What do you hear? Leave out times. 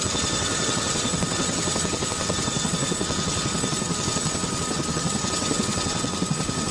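CH-47F Chinook tandem-rotor helicopter's twin turboshaft engines and rotors running on the ground: a loud, steady rush of rotor and engine noise with several steady high whining tones.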